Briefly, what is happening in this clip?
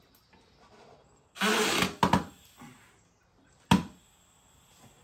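Harbor Freight manual tire changer being worked by hand: irregular clanks and knocks of the steel bar against the machine and wheel, with rubber scraping as the bar is levered around the tire bead.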